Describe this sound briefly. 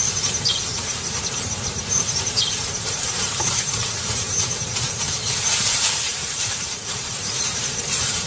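Grassland ambience: a steady high-pitched insect drone over an even hiss, with a few brief high chirps scattered through it.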